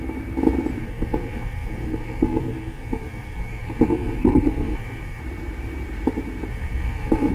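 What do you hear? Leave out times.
Wind rushing over the camera microphone in paraglider flight: a steady low rumble with irregular louder gusts, and a faint steady high whine underneath.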